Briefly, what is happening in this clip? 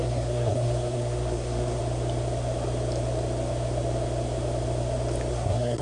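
Room tone: a steady low hum with no other sound.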